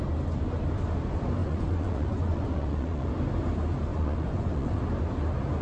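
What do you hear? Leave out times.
CTA Blue Line rapid transit car running at speed, heard from inside the car: a steady low rumble of the train on the rails.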